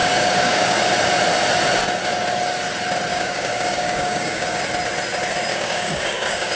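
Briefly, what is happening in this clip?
Handheld corded electric paint sprayer running steadily while it sprays baseboard trim: a steady whine over a loud hiss.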